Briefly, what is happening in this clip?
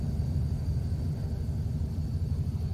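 Steady low rumble of road and engine noise heard from inside a moving vehicle at highway speed.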